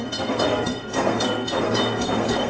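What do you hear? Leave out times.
Railroad crossing bell ringing in rapid, even strokes over the rumble of a passing train.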